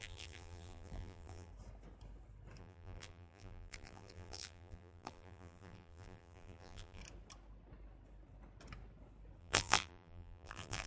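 35 mm film being threaded into an open Canon F-1 film camera: light taps, scrapes and small clicks of the film leader and the camera's take-up spool and body under gloved fingers. About nine seconds in come a loud pair of sharp clicks, then a quick cluster of further clicks.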